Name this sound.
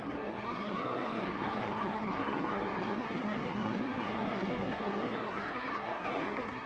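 crowd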